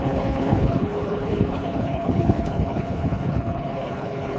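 Crane truck's engine running steadily while driving the truck-mounted crane, its tone shifting slightly about a second in.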